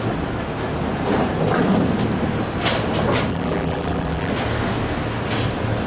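Network Rail hopper wagons of a freight train rolling past, their wheels rumbling steadily over the rails. Sharp knocks come at uneven intervals, the loudest about two seconds in, with a brief high squeak shortly after.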